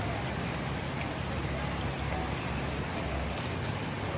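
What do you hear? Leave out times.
A steady hiss of outdoor background noise with no distinct events, and a few faint short high tones now and then.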